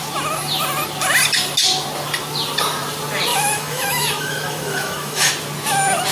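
Baby macaques squeaking: short high calls that fall in pitch. A couple of sharp clicks come just under one and a half seconds in, over a steady low hum.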